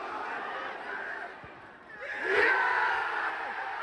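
Football crowd in a stadium singing and chanting, dipping briefly about two seconds in and then breaking into a sudden loud surge of shouting that stays up to the end.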